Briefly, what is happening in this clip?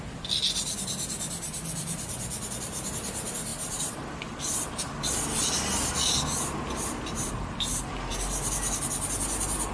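Charcoal stick scratching across drawing paper while shading, a faint dry hiss. Long runs of steady hatching alternate with stretches of short, quick strokes.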